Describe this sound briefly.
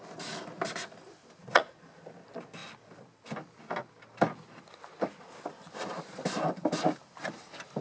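Handling noises as a large-scale model aircraft is being assembled: scattered sharp knocks and clicks with bits of rubbing and scraping.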